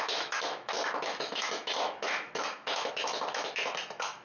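Hand clapping: a fast, loud run of claps, several a second and overlapping, that stops suddenly at the end.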